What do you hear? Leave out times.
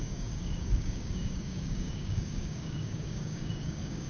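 Steady high chirring of insects in grass, with a faint high chirp repeating at even spacing. Beneath it runs a low rumble with a few soft bumps.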